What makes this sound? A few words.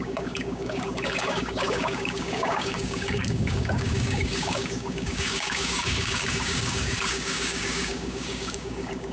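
water splashing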